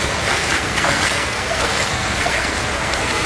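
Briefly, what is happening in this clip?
Shallow seawater washing steadily over a flat rock shelf at low tide.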